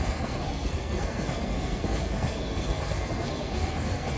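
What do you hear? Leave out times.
A long container freight train passes a level crossing.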